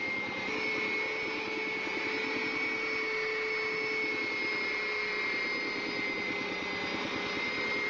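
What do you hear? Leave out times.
Handheld electric belt sander running steadily with a high motor whine, wavering slightly in pitch as it is pushed back and forth with the grain across a hardwood cutting board for rough sanding.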